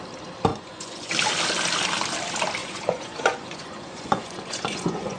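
Cold water running from a kitchen tap into a metal saucepan of boiled eggs, cooling them so they peel more easily. The flow gets louder about a second in and eases back after about three seconds, with several sharp knocks in between.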